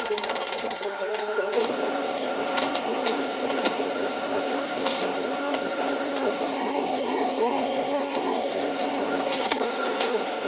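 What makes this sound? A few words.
machine motor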